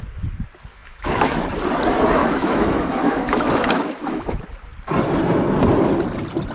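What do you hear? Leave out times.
Open canoe drifting on still water, near-quiet apart from faint birdsong and a couple of soft splashes.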